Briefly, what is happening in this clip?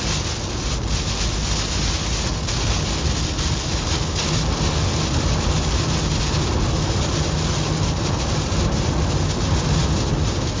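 Wind and heavy rain of a hurricane's back eyewall lashing a moving vehicle, heard from inside: a loud, steady rush of rain and wind over a deep rumble.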